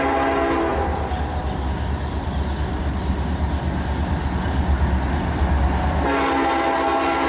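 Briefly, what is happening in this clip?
Norfolk Southern diesel freight locomotive's air horn blowing a string of chord blasts as the train approaches: mostly long ones.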